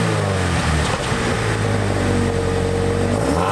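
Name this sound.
car engine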